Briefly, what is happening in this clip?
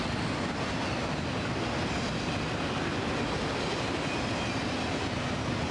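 CSX freight train passing close by.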